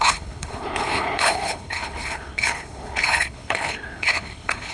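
A pointed steel trowel scraping and scooping loose cold-patch blacktop mix on an asphalt driveway: a string of short gritty scrapes with sharp clicks of metal on stone.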